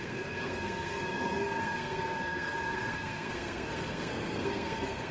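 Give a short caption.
Coal hopper cars of a freight train rolling past on a sharp curve, a continuous rumble of steel wheels on rail. Over it run steady wheel squeals that come and go.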